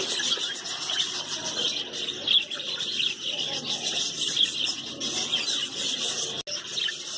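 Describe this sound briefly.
Many budgerigars chirping and chattering together in a dense, unbroken high-pitched chorus.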